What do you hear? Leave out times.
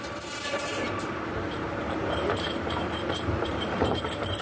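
Large circular sawmill blade ripping a wooden plank lengthwise.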